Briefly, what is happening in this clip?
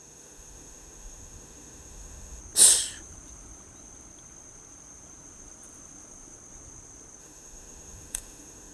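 Insects chirring in a steady, high, continuous drone.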